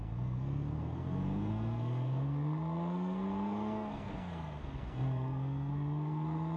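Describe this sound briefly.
2003 Porsche 996 Carrera's 3.6-litre flat-six with "Gundo-Hack" mufflers, idling.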